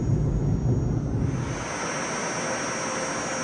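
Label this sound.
car wash dryer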